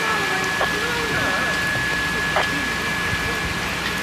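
A large building fire burning with a steady crackling hiss and a few sharper pops. Faint distant voices and a thin steady high tone run under it.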